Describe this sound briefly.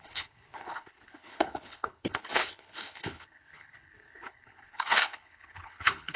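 Irregular clicks, clacks and rustles of a precision screwdriver set's plastic storage case and cardboard packaging being handled and the hinged case opened.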